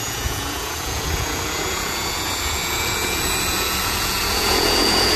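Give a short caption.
SAB Goblin RAW electric RC helicopter spooling up.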